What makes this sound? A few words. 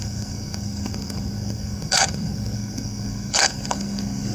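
camera shutter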